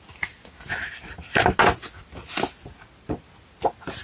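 Printed photo cards handled and flipped by hand: a series of short paper rustles and clicks, the loudest cluster about one and a half seconds in.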